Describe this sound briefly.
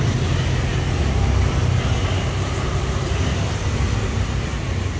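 Steady street traffic noise of motor vehicles running past.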